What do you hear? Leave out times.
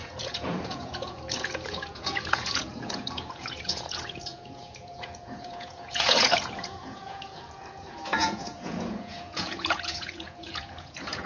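Water splashing and sloshing in a stainless-steel basin as a whole plucked chicken is rubbed and rinsed by hand, in irregular splashes.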